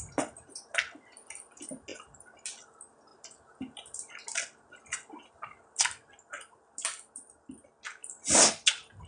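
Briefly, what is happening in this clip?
Beef rib meat sizzling on a hot iron griddle plate, with a steady hiss and many irregular crackles and pops of spattering fat.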